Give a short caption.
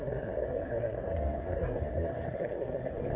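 Underwater swimming-pool ambience heard through a submerged camera housing: a steady, muffled hum and hiss with faint clicks and a few low thumps.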